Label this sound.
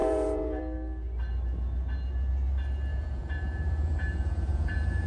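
passenger train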